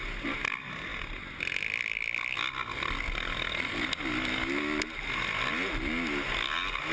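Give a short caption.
Motocross dirt bike engine revving up and down again and again.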